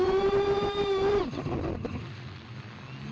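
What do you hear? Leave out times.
FPV racing quadcopter's brushless motors and propellers whining, the pitch rising and falling with the throttle.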